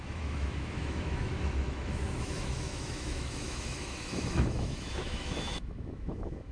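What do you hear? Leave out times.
Regionova diesel railcar running with a steady low rumble.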